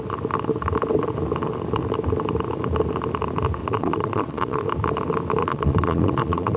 Bogart Hall, Ithaca, NY, USA - Icicle Drip (hydrophone)
Ice formation recorded a contact mic with a drill bit attachment.
Tompkins County, New York, United States, 17 February 2021